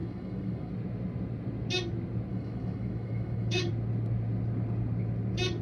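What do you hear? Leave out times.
ThyssenKrupp-modernized traction elevator car going up.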